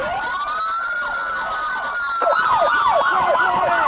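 Several emergency-vehicle sirens sound at once: a slow rising and falling wail, joined about two and a half seconds in by a louder, fast yelp that sweeps up and down about three times a second.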